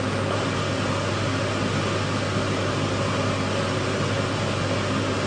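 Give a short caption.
Steady low hum with an even hiss, like a running fan or appliance, with no distinct clatter or pouring standing out.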